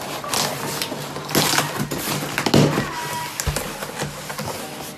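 Cardboard box being opened by hand: flaps pulled apart and rustled, with a few sharp cardboard cracks or rips, the loudest about halfway through.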